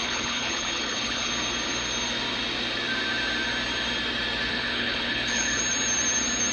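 Audio from a National 173 shortwave receiver tuned to an RTTY signal on 20 meters: a steady bed of band static and hiss, with the faint tones of the RTTY data signal coming through about two and a half seconds in.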